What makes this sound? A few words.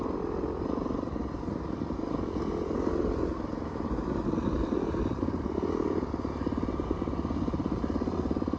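dirt bike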